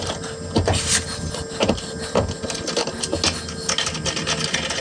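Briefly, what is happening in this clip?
Rapid, irregular metallic clicks and rattles of lug nuts being spun onto wheel studs by hand and run down with a socket wrench.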